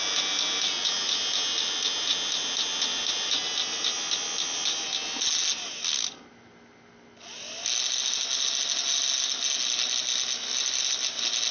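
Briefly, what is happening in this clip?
Small blender motor running bare on a 24-volt supply, driving its worn plastic gear train: a steady high whine with a fast, even clicking.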